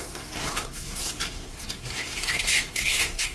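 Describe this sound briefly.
A plastic carrier bag rustling and crinkling as it is pulled over and handled around a stainless-steel Grainfather malt pipe to empty out the spent grain, with a few metallic knocks and clanks from the pipe.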